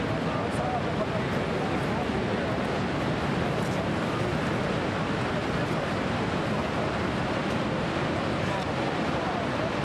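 Niagara Falls' water pouring into the gorge: a steady, unbroken rush of noise.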